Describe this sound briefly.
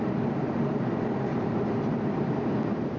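Steady cabin noise of an Airbus twin-jet airliner in cruise or descent: the even rush of airflow and engine noise heard from inside the passenger cabin, with a faint steady high tone above it.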